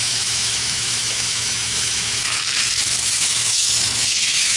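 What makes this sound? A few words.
frying food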